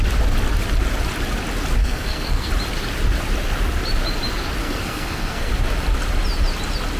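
Water of a small river flowing, a steady rush with a low rumble underneath. A small bird chirps in short runs of three or four quick notes, three times.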